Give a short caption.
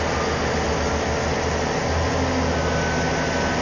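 Heavy diesel engine noise from a Caterpillar 988 wheel loader digging and loading rock, loud and steady.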